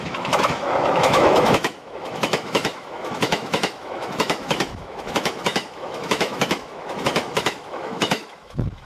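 A train passing close by on the track: a loud rush as it draws level, then its wheels clicking over the rail joints in groups about once a second, dying away near the end.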